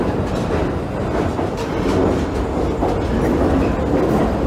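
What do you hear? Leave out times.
NYC Subway 3 train running through a tunnel, heard from inside the car: a steady loud rumble of wheels on track with rapid clicking over rail joints, and a few short high squeals from the wheels.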